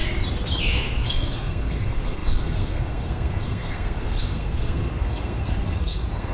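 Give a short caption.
Birds calling in the trees.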